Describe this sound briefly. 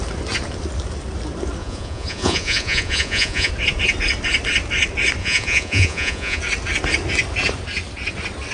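Black goats bleating: several wavering calls.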